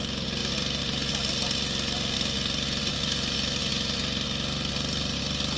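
Large radio-controlled scale model Bell 47G helicopter running at idle on the ground, its main rotor turning slowly; a steady engine drone with a constant hiss over it.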